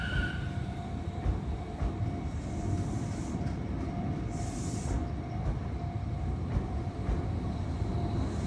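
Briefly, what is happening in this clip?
Sotetsu 11000 series electric train rolling past at close range: a steady rumble of wheels on rail with a constant hum and several brief high hisses.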